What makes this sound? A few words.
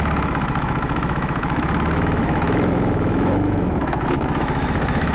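motorcycle engine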